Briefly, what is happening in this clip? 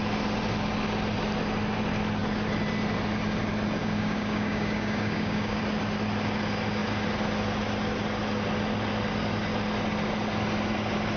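Tour helicopter in steady flight, heard from inside the cabin: a loud, unchanging drone of engine and rotor with a strong low hum.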